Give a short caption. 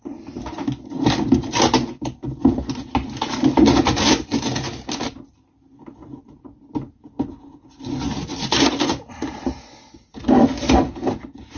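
Masking tape being peeled off a hard plastic RC car body, with irregular crackling and crinkling as the tape tears away and is balled up, and small knocks as the body is handled. There are a couple of short pauses.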